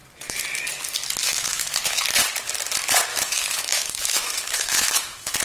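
Wrapper of a 1991 Pro Set Series 1 football card pack crinkling as it is torn open by hand, with several sharper crackles.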